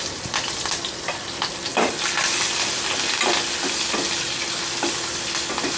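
Green chillies and curry leaves sizzling in hot oil in a small steel pan, stirred with a steel ladle. Scattered sharp clicks of the ladle against the pan sound over the steady sizzle, the loudest about one and a half seconds in.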